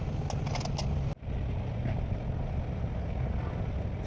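Steady low engine rumble, as of a motor idling, with a few light clicks in the first second.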